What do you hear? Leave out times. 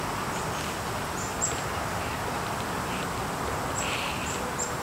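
Outdoor ambience.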